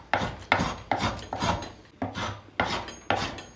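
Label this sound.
hand plane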